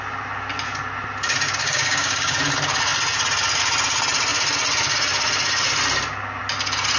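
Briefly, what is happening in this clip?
A few knocks as the wood lathe is readied.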